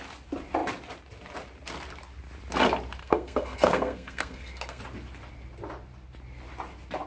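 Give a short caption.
Footsteps scuffing and crunching over a rubble-strewn floor inside a concrete bunker.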